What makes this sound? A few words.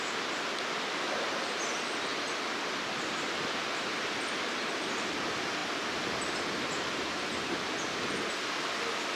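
goldcrest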